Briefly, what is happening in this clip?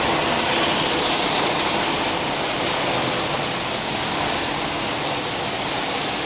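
Plastic film washing line running: a steady, loud rush of water and churning machinery, with a faint motor hum underneath.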